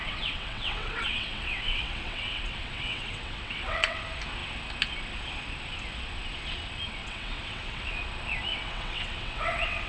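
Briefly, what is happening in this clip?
Outdoor birds chirping in quick short notes.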